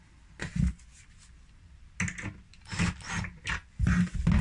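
A cordless drill-driver driving screws into a wardrobe's frame panels, heard as several short clicky bursts and knocks.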